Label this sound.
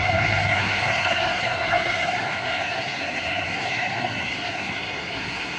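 train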